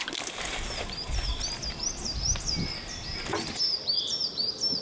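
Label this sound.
water splashing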